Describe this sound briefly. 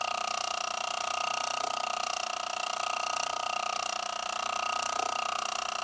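Small laminar-flow free-piston Stirling engine generator running, its aluminium piston and magnets oscillating in a coil.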